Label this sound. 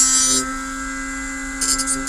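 rotary tool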